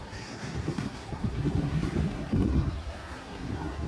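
Wind buffeting the microphone of a handheld phone carried outdoors, an uneven low rumble that rises and falls in gusts.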